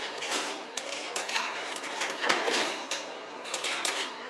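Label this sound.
vending machine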